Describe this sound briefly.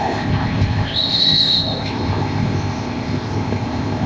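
Street ambience of a busy square: steady traffic noise and crowd murmur.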